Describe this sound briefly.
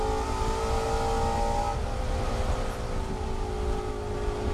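Mustang race car's engine heard from inside the cabin under hard acceleration: its pitch climbs and drops back at each gear change, several times over.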